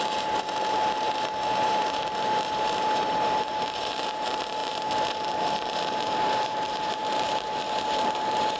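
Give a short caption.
MIG/MAG welding arc from a 500-amp semiautomatic welder, run at high current on thick steel, crackling and sizzling steadily as the bead is laid.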